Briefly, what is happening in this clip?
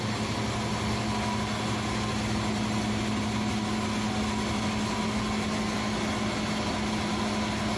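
Leblond Regal Servo Shift engine lathe running, a steady mechanical hum with a few constant tones.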